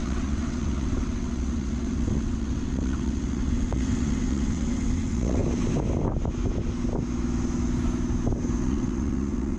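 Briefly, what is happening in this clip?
Motor vehicle engines idling: a steady low hum holding several fixed pitches over a rumble, with a few short knocks now and then.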